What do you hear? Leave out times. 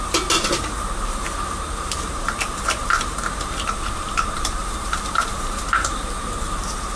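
A soft bottle brush scrubbing a plastic baby bottle, with scattered light clicks and knocks of brush and plastic.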